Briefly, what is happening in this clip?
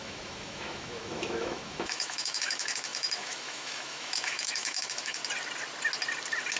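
Wooden spoon scraping and clinking against a ceramic bowl in quick, irregular strokes, scraping the bowl clean.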